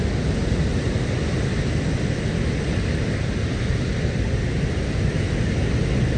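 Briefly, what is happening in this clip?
Steady, rumbling beach noise of wind on the microphone over breaking surf.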